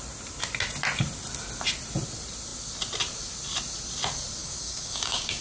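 Rough Rider pocket knife slicing shavings off a block of eastern white pine: a series of short, crisp cuts at irregular intervals, about ten in all, as a whittled figure is trimmed down.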